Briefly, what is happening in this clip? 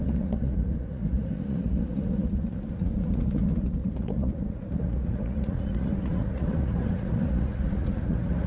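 Steady rush of wind buffeting a bicycle-mounted camera's microphone, mixed with tyre and road noise from a road bike riding fast in a racing pack.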